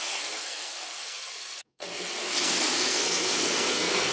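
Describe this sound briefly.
Bosch GST 700 500 W jigsaw cutting through a wooden panel, a steady buzzing rasp of the reciprocating blade.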